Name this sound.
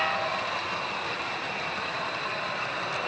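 model train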